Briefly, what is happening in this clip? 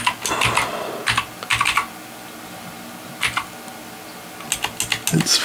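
Typing on a computer keyboard.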